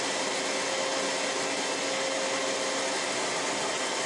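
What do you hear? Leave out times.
Electric stand mixer running steadily, whisking a base of heavy cream, half-and-half and condensed milk: an even motor whir with one constant tone through it.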